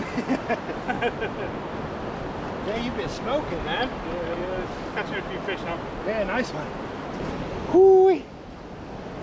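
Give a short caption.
Men talking over a steady wash of sea surf and wind on the microphone.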